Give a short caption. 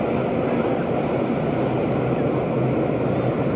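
Water lapping and wind noise on a camera riding low on a stand-up paddleboard.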